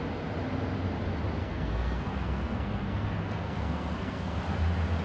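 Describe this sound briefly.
Steady low rumble of road traffic.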